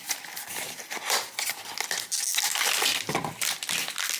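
A cardboard blind box is handled and its silver foil inner bag is pulled out and crinkled in the hands. The crinkling gets louder and busier about halfway through.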